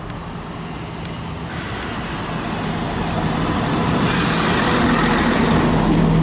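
CrossCountry Class 170 Turbostar diesel multiple unit running into the platform. A low, steady engine hum and a rushing rumble of the train grow steadily louder.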